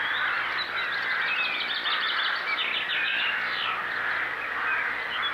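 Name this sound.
birds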